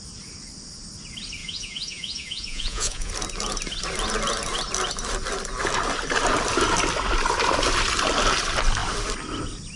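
A hooked bass being fought to the bank on a fishing rod, splashing and thrashing in the pond water as a rushing, crackling noise that starts about two and a half seconds in and cuts off near the end. Insects chirp in a quick repeating rhythm before it starts.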